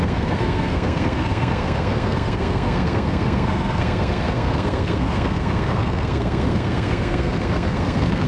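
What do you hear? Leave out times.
Heavy wind rush over the microphone of a sport motorcycle at high speed, with the bike's single-cylinder engine running under throttle beneath it, its pitch slowly rising at times.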